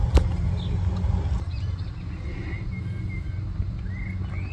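A bird calling with a few short rising chirps in the second half, over a steady low rumble; a single sharp click about half a second in.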